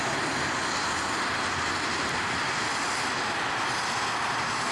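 Jet engines of a Boeing 737-800 (CFM56-7B turbofans) at climb thrust just after takeoff: a steady, unbroken rush of jet noise at even loudness.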